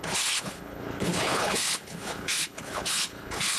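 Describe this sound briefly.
Compressed-air stucco hopper sprayer blasting stucco onto a block wall, its trigger pulsed on and off in short bursts.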